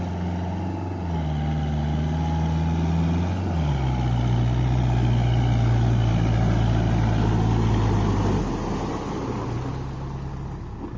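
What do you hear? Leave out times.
Kubota 4501 tractor's four-cylinder diesel engine running hard.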